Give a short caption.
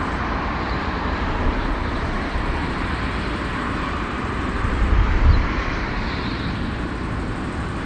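Steady, distant jet engine noise of a four-engine Airbus A340-300 taxiing on an airport apron.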